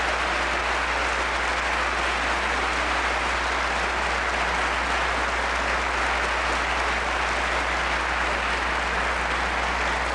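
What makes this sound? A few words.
applause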